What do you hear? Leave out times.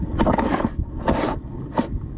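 Wind buffeting the microphone on a kayak out on open water, a steady low rumble.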